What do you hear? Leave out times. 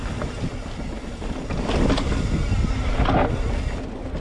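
Mountain bike riding fast over rocky trail: wind buffeting the microphone, with the tyres rumbling and the bike rattling and knocking over rock.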